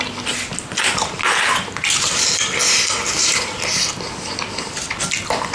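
Close-miked eating sounds: a wooden spoon scraping in a stone mortar, with slurping and chewing of spicy seblak, in a run of short noisy bursts and a few sharp clicks near the end.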